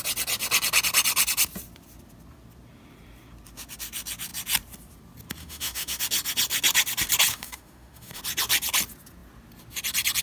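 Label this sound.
nail file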